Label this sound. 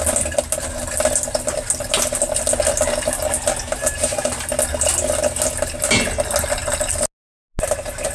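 water tap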